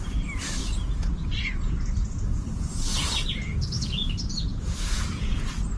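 Birds chirping and calling in short scattered notes, a cluster about halfway through, over a steady low rumble.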